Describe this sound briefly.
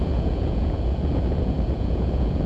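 Steady rushing and buffeting of the airflow over the microphone of a camera mounted on a tandem hang glider in flight: a constant low rumble.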